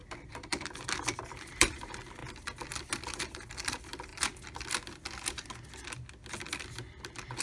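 Light, irregular clicking and ticking of a screwdriver turning the brass terminal screws on a single-pole light switch as the switch and its wires are handled, with one sharper click about two seconds in.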